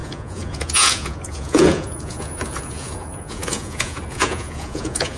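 Loose metal clinks and knocks of a car battery's terminal clamp and hold-down hardware being handled and worked loose: two louder knocks about one and two seconds in, then several lighter clicks.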